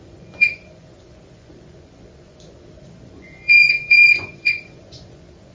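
Bosch Serie 4 washing machine's control panel beeping as its buttons are held to switch off the child lock. There is one short high beep under a second in, then a row of three beeps about four seconds in, the last one shorter.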